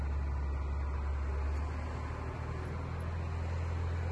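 Truck's diesel engine running at low speed as the truck manoeuvres, heard from inside the cab as a steady low drone whose note shifts slightly about one and a half seconds in.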